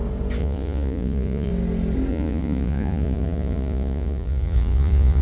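A motor vehicle engine running steadily, getting louder about four and a half seconds in.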